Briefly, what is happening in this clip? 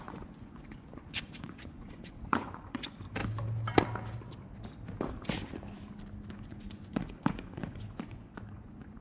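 Tennis ball being hit back and forth on a hard court.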